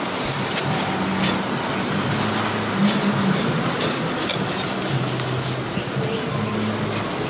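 An insect buzzing close by, its low hum wavering up and down in pitch, over a steady hiss, with a few sharp clicks from a knife cutting raw duck meat on a stone; the loudest click comes about four and a half seconds in.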